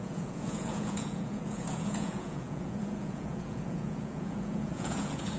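MTR Island Line M-Train standing at the platform, its onboard equipment giving a steady low hum, with a short hiss about five seconds in.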